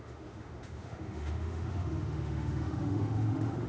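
Low rumble of a motor vehicle's engine, growing louder from about a second in.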